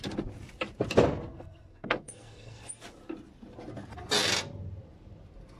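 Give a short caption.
Irregular metal clinks, taps and knocks from parts and hand tools being handled on a rusty lawn mower deck, with a few sharper knocks among softer handling sounds.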